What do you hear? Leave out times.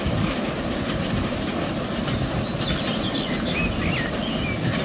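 Henschel Monta narrow-gauge steam locomotive and its coaches running slowly on 600 mm track, coming closer: a steady running noise from the wheels on the rails that grows gradually louder, with a couple of single sharp clicks.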